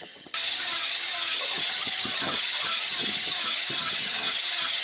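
A steady hiss that cuts in abruptly about half a second in, with faint wavering tones underneath.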